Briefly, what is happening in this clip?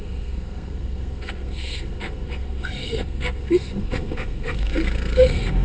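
A dog whining and whimpering in short, high, bending cries inside a car, over the low hum of the idling engine.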